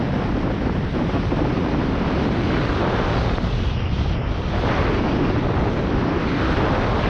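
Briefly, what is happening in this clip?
Wind buffeting the microphone.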